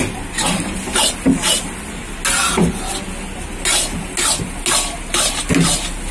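A long metal ladle scraping and stirring zunka (onion and gram flour being roasted) in a large metal kadhai over a wood fire. The scrapes come unevenly, about two strokes a second.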